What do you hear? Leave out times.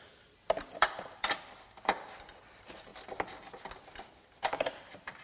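Irregular small clicks and metallic taps of hand tools and wiring being handled under a car bonnet while the 10 mm earth nut on the body is undone.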